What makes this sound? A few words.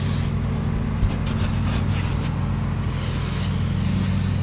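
spray can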